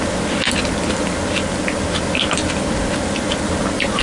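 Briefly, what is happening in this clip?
Close-miked chewing of a spoonful of watermelon punch.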